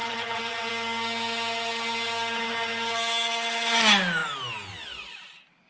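Drill Doctor 750X drill sharpener's motor running steadily while a drill bit is ground in its sharpening port. It is switched off about four seconds in and spins down with a falling whine, stopping a second or so later.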